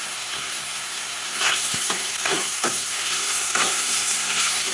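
Chopped green chillies and sliced onions sizzling in hot oil in a metal kadai, with a metal spoon scraping the pan as they are stirred. The sizzle grows louder about one and a half seconds in, when the stirring starts, and several scrapes follow.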